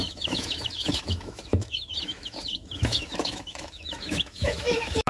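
A brood of young chicks peeping, many short high-pitched calls repeating quickly, with light knocks and rustling as a hand moves among them in a cardboard box.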